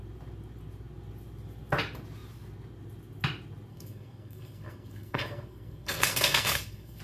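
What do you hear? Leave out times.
Tarot cards being handled and shuffled.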